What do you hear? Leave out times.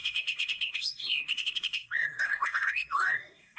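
Borneo white-rumped shama (murai batu) singing loudly: fast, varied phrases of sharp chattering notes and quick whistled sweeps.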